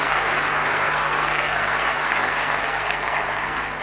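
Audience applause, a steady even patter of many hands clapping that slowly fades near the end, over a low electrical hum.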